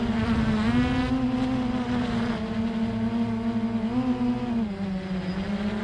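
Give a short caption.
Camera drone's motors and propellers whirring steadily.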